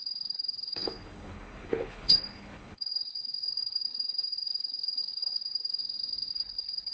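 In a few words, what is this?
whine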